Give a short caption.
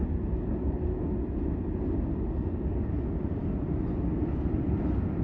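Freight train of covered hopper wagons rolling past at a steady speed: a continuous rumble of wheels on rails, with faint clicks in the later part.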